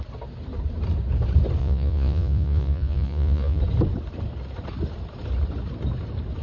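Wind buffeting a handheld phone's microphone outdoors, an uneven low rumble that rises and falls throughout.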